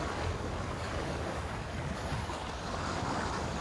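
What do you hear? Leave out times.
Waves breaking and washing on the shore.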